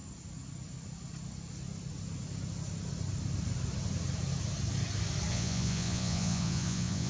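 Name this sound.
vehicle engine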